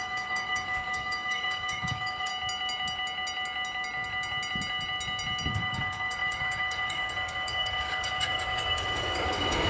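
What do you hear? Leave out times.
Dutch level-crossing warning bells ringing rapidly and steadily as the half barriers lower.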